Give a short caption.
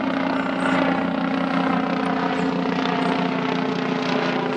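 An aircraft flying over, a steady many-toned engine drone that slowly falls in pitch as it passes.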